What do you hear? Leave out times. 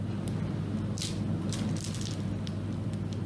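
Plastic piping bag crinkling as it is handled and squeezed to pipe choux pastry dough.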